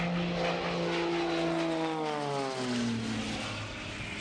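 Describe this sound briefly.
Piston-engined propeller aircraft flying past.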